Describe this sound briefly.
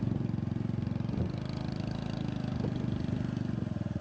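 Small motorcycle engine running steadily while riding along a dirt track, easing off briefly a couple of times.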